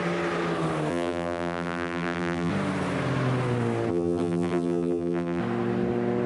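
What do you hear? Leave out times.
Several road cars driving hard through a racetrack corner one after another, engines revving up through the gears with each upshift dropping the note, over tyre noise.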